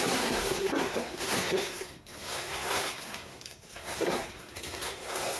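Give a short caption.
Plastic rubbish bag rustling and crinkling in irregular bursts as rubbish is pushed into it by hand.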